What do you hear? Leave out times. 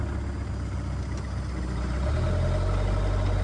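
JCB backhoe loader's diesel engine running.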